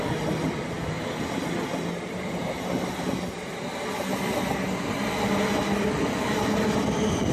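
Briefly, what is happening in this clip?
Thameslink Class 700 (Siemens Desiro City) electric multiple unit running past.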